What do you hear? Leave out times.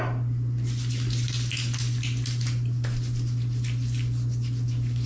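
Light clinks and knocks of small hard objects being handled and set down on a hard surface.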